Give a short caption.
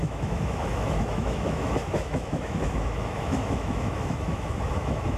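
Train in motion: the steady, loud rumble of the coach and its wheels running on the track.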